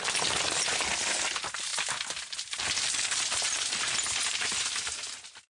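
Loose rock and rubble knocked free and tumbling down a cave shaft: a dense clatter of knocks and cracks that cuts off suddenly near the end.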